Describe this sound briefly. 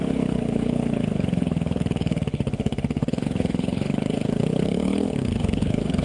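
KTM LC4 620's single-cylinder four-stroke engine under way, its pitch rising and falling with the throttle.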